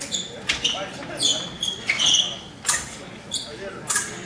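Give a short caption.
Épée fencers' footwork on a raised stage floor: a string of sharp steps and stamps with short shoe squeaks, in a hall.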